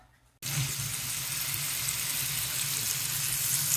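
A block of beef searing in hot oil in a frying pan: a steady sizzle that starts abruptly about half a second in. This is the browning stage for roast beef.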